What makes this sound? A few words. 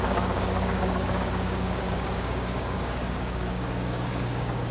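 helicopter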